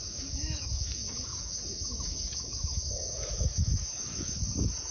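Insects chirring steadily in a high, even hiss, with low squelches and thumps of hands digging in wet mud, loudest about three and a half and four and a half seconds in.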